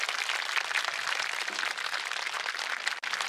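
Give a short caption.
Audience applauding.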